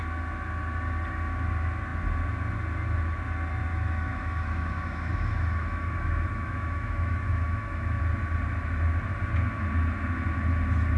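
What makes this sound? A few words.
aircraft engine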